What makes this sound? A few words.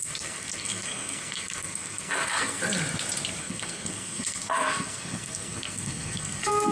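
frying oil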